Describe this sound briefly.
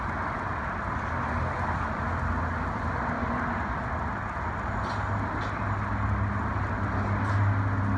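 Steady outdoor background rumble like distant road traffic.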